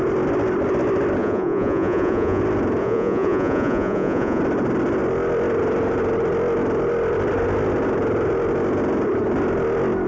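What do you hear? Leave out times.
1983 Maico 490's two-stroke single-cylinder engine running loud and continuous while the dirt bike is ridden on a trail, its pitch wavering up and down as the throttle is worked.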